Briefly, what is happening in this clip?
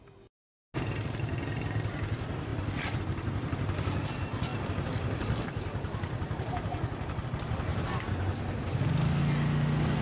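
Busy open-air market ambience: a motorcycle engine running nearby over background voices.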